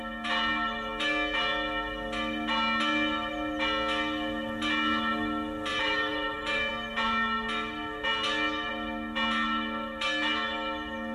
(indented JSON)
{
  "title": "Redemptorists' church, Kraków, Poland - (880) Bells",
  "date": "2022-01-02 12:00:00",
  "description": "Binaural recording of Redemptorists' church bells at noon on Sunday.\nRecorded with Sennheiser Ambeo headset.",
  "latitude": "50.04",
  "longitude": "19.94",
  "altitude": "215",
  "timezone": "Europe/Warsaw"
}